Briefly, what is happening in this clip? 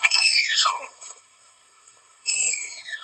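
Tapir calling.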